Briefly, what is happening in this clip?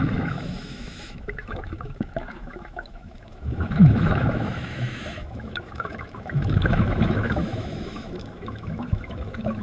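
Scuba regulator exhaust bubbles heard underwater through a GoPro housing.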